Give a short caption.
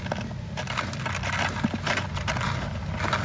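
A mole burrowing into loose soil in a bucket: irregular scratching and crackling of dirt and grit, over a low steady hum.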